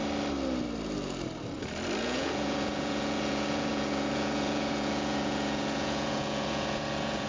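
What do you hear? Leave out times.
Yanmar 3TNE82A three-cylinder diesel engine running.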